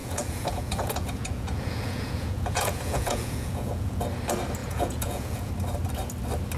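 Irregular small metallic clicks and taps of header bolts and washers being handled and threaded finger tight into a steel exhaust header flange, with a few louder clinks near the middle, over a steady low hum.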